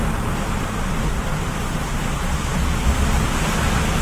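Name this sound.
ambient noise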